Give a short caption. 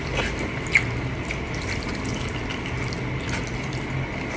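People eating fried chicken and spaghetti: wet chewing, finger-sucking and lip smacks.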